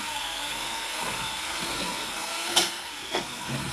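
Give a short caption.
Electric hand mixer switched on and running, its twin beaters whisking thick chocolate batter in a plastic bowl: a steady motor whine that wavers slightly in pitch, with a few sharp knocks.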